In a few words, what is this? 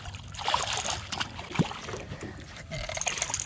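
fish splashing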